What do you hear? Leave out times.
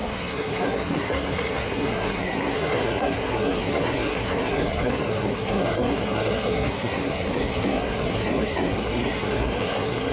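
JR East 209 series 2100-subseries four-car electric train pulling into a station track, its wheels clacking over rail joints in an irregular run of clicks over a steady rolling rumble.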